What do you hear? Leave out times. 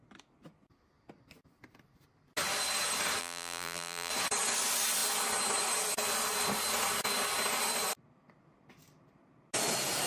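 Vacuum cleaner motor running: a loud rushing noise with a thin high whine.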